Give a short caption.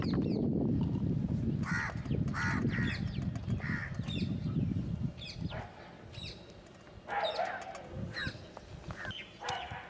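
Stone pestle pounding peeled garlic cloves in a stone mortar.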